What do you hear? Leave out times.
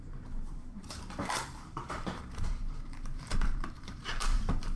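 Hockey card boxes and packs being opened by hand: cardboard flaps and wrappers rustling and tearing, with irregular sharp clicks and taps, over a faint steady low hum.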